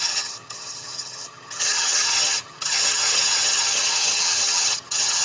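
Pedestal fan's electric motor running with its blade removed, a steady low hum. From about one and a half seconds in, a screwdriver held against the spinning motor shaft makes a loud scraping hiss in long stretches, breaking off briefly twice.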